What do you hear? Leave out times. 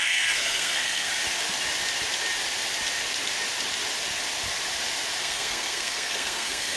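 Large-scale model train rolling along its track over a steady hiss.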